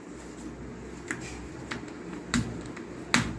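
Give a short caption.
Hands pressing and tapping balls of dough on a clay rolling board.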